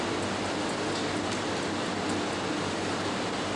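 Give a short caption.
Steady hiss with a low hum underneath and no speech: the background noise of an open microphone line, with a few faint clicks.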